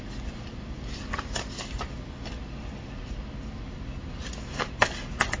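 Paper reading cards handled and shuffled by hand: a sharp snap right at the start, a few light flicks around one and a half seconds in, then a cluster of snaps and riffles near the end, with a quiet stretch between.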